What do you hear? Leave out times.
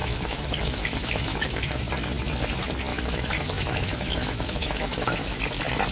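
Fish simmering in vinegar broth in a pot, a steady bubbling hiss with scattered small pops.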